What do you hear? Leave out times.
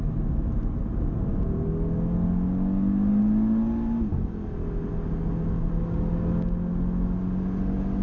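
Car engine heard from inside the cabin, accelerating at full track speed.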